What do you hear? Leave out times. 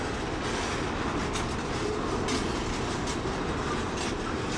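Empty steel coal hopper wagons rolling past on a curve: a steady rumble of wheels on rail with quick clicks over the rail joints.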